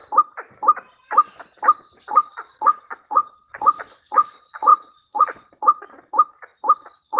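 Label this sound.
waterhen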